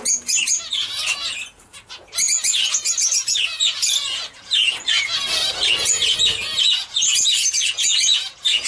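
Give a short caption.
A mixed flock of budgerigars and zebra finches chattering and chirping, with wing flaps among the calls.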